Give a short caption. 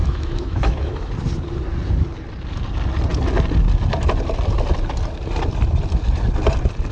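Wind rushing over an action camera's microphone while an Orbea Alma mountain bike rattles and clatters over a rocky trail.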